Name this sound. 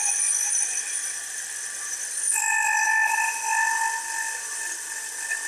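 water pump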